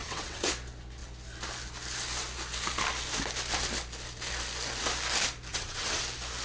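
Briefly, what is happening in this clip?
Paper wrapping crinkling and rustling as a tied-up package is untied and unwrapped by hand, with a few light clicks and taps.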